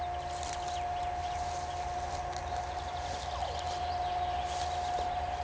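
A GE C36-7i diesel-electric locomotive, with its 16-cylinder FDL engine, approaching from a distance with a freight train: a low rumble and a steady whine, slowly getting louder. Faint bird chirps come over it.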